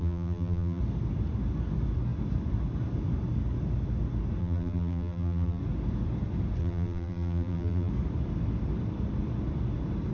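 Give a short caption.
Jet airliner cabin noise on final approach: a steady roar of the engines and the airflow over the wing, heard from inside the cabin.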